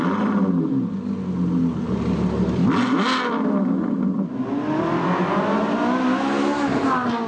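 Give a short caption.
Ferrari supercar engines being revved.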